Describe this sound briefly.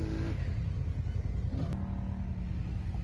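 Polaris ATV and Polaris General side-by-side engines revving up and down again and again as the machines spin and slide through loose sand.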